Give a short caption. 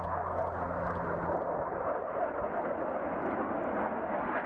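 Jet noise of a Saab JAS 39 Gripen's single Volvo RM12 turbofan as the fighter flies past overhead.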